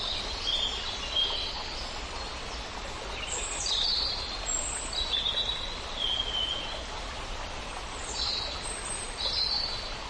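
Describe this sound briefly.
Small birds chirping and twittering in many short, quick notes, some sliding in pitch, over a steady background hiss.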